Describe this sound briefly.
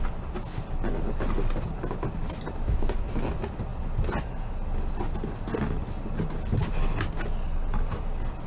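A cardboard case box being opened and handled by hand: tearing and rustling of cardboard, with scattered light clicks and knocks as the plastic graded card slabs inside are taken out and stacked.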